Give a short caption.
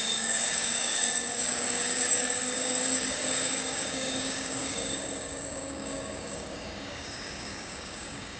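NJ Transit Multilevel II bilevel push-pull train, with an ALP-46A electric locomotive at the rear, rolling past at close range as it pulls into the station. The wheels squeal with high steady tones over the rumble of the cars, and low whining tones slowly shift in pitch.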